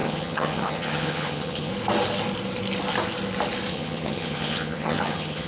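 Fusilli pasta in red gravy sizzling in a frying pan as it is stirred with a metal spoon, with a few light clicks and scrapes of the spoon against the pan.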